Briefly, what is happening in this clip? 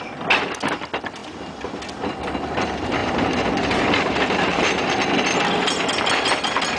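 A 1926 Whitcomb 4-ton storage battery mine locomotive and its car pulling away on narrow-gauge track.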